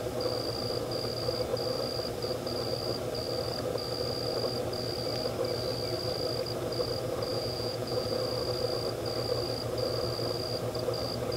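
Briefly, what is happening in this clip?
Insects trilling.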